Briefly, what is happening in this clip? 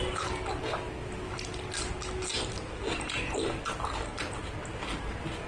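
Close-miked chewing of a crisp cucumber slice: scattered soft crunches and wet mouth clicks.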